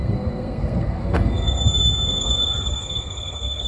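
Metre-gauge MBC electric train pulling away around a curve: a low rumble from the wheels on the rails, then, about one and a half seconds in, a steady high-pitched wheel squeal that holds. A single sharp click comes just before the squeal starts.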